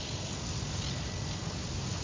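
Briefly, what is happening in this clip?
Pesticide sprayer misting rose bushes.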